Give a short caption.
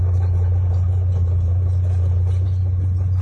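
Heavy earthmoving machine's diesel engine running steadily, a constant low drone without revving or pauses.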